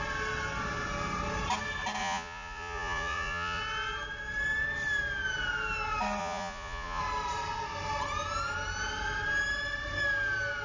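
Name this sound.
siren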